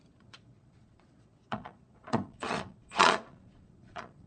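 Metal hardware and tools being handled while a bolt is fitted through a car's lower control arm mount: a few sharp clicks, then short scraping, rubbing bursts, the loudest a little past three seconds in.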